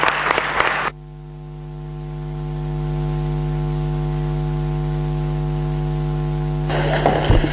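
Audience applause that cuts off suddenly about a second in. A steady electrical hum of several tones follows, swelling and then holding level, until noisy clatter returns near the end.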